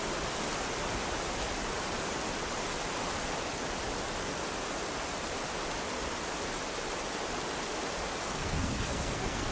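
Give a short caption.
Steady rain, a dense even hiss.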